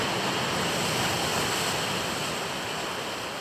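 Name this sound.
ocean waves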